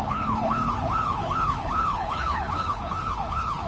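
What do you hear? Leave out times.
Emergency vehicle siren in a fast yelp.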